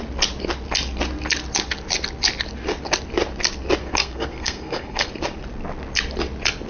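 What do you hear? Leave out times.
A person chewing a mouthful of beef biryani eaten by hand, heard close up.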